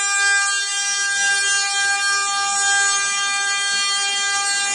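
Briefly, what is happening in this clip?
CNC milling machine spindle running with a steady whine while the cutter mills a cast-iron workpiece, the cut adding a loud, high, ringing metal-cutting noise.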